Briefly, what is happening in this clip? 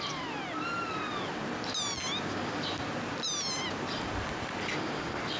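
Young kittens mewing: about six thin, high-pitched mews that arch up and fall away.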